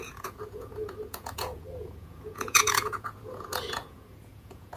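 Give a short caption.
Hardened-tip steel scribe scratching a circle into the face of a piece of beef bone.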